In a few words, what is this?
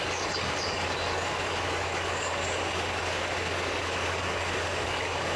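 outdoor ambience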